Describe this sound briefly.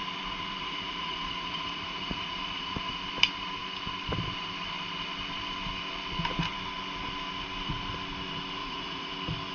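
Steady machine hum with several fixed tones, broken by a couple of short sharp clicks.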